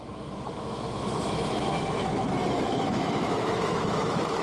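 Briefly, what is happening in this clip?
DEMU passenger trains running at speed.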